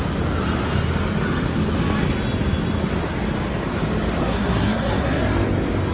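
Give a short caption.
Road traffic on a city street.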